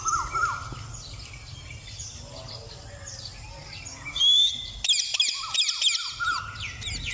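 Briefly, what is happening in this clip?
Birds calling.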